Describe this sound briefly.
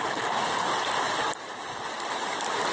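Steady rushing wash of the Scioto River flowing past a snowy, stony bank, with freezing rain falling.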